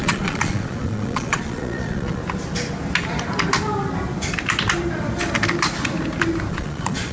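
Computer keyboard being typed on: irregular keystroke clicks in short uneven runs as a terminal command is entered.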